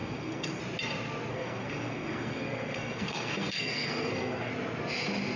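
Metal fork and knife clinking and scraping on a ceramic dinner plate, a few sharp clinks with the loudest about three and a half seconds in.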